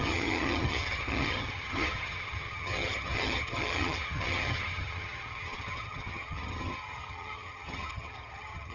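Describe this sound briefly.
Off-road racing motorcycle engine under hard riding, its pitch climbing and dropping again and again with throttle and gear changes. Wind rumbles on the helmet microphone underneath, with occasional knocks from the rough trail.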